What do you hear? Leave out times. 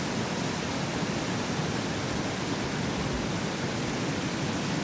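Water pouring through the open gates of a concrete dam and churning into whitewater below: a loud, steady rush with no breaks.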